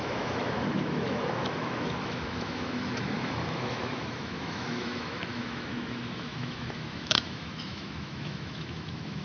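German Shepherd chewing a raw chicken drumstick, with small crunching ticks and two sharp bone cracks, one past the middle and one at the very end, over steady rushing background noise.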